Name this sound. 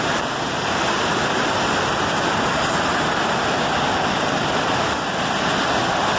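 rainstorm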